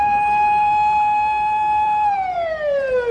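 Emergency vehicle siren wailing loudly: one long tone that holds steady, then glides smoothly down in pitch from about two seconds in.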